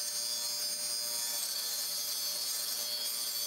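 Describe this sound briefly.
Bench grinder running with a metal lathe drive pulley pressed against its spinning wheel, a steady scraping hiss over the motor's hum.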